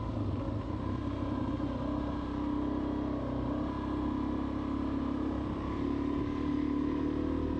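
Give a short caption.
Suzuki DR-Z400S's 398 cc single-cylinder four-stroke engine running under way on the trail. Engine speed holds mostly steady.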